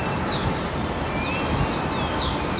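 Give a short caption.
Birds chirping and calling, many short rising and falling notes scattered throughout, over a steady background hiss of outdoor ambience.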